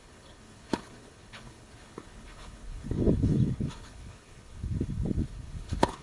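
Two sharp tennis-ball knocks, one about half a second in and a louder one near the end, with dull low rumbles between them.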